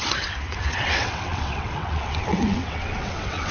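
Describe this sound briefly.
Dry grass rustling and crackling as a hand reaches into a woodchuck burrow and drags out the carcass, over a low steady rumble.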